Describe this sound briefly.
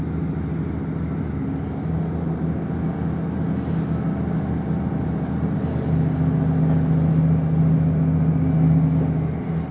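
Inside a Class 150 diesel multiple unit pulling away: the underfloor diesel engine runs hard with a deep, steady note that climbs slightly.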